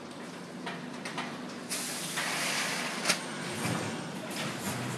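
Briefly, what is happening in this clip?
Stainless-steel vertical rice-bagging machine running steadily.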